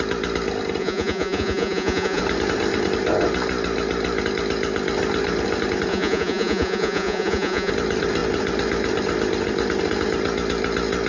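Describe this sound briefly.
Husqvarna 455 Rancher two-stroke chainsaw idling steadily.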